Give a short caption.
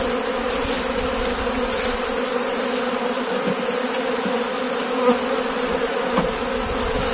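A honeybee colony buzzing steadily around an open hive.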